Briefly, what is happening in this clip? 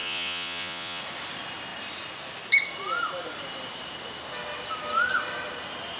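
Several birds calling in trees.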